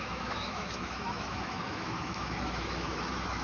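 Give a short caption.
Steady outdoor street noise with distant traffic, and a few sharp clicks from footsteps on the gravel road.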